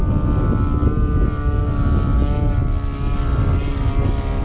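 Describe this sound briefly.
Radio-controlled model airplane flying overhead, its propeller and motor whine holding several steady pitches that drift up and down as it passes. Heavy wind rumble on the microphone underneath.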